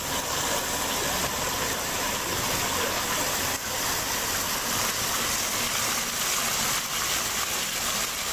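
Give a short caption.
Thick curry sauce frying and sizzling in an aluminium pot, a steady hiss. A spoon stirs and scrapes against the pot.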